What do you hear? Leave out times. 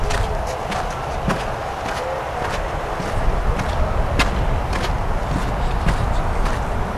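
Footsteps on a wooden boardwalk.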